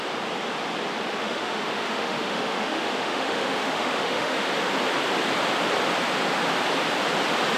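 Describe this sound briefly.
Water rushing down a reservoir's stepped stone spillway chute in a steady cascade.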